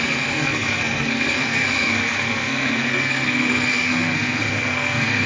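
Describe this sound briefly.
Steady mechanical hum and hiss with a thin, high, unbroken whine, holding at an even level throughout.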